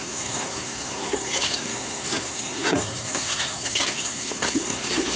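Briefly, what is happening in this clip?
Knocks, scrapes and clatter at the firebox of a wood-fired bath as old ash and half-burnt wood are raked out.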